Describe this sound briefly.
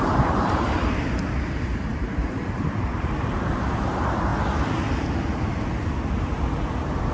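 Road traffic: a steady wash of tyre and engine noise.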